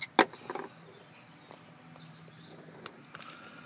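A few sharp plastic-and-metal clicks, the loudest about half a second in, then fainter scattered taps: the clear cover and screws of an inline fuse holder on a car audio power wire being handled to get at the fuse.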